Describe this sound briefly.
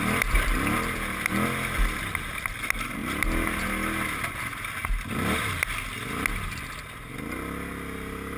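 Kawasaki KFX quad's engine revving up and down over rough ice.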